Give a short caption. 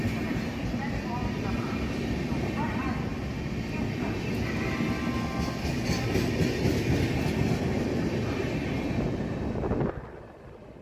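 Double-decker coaches of the 12931 AC Double Decker Express running past on the rails, a loud steady rumble of wheels and running gear with some clickety-clack.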